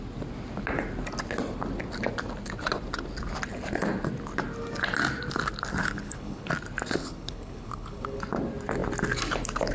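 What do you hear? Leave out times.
A puppy gnawing and chewing a large meaty bone: irregular crunches and sharp cracks of teeth on bone.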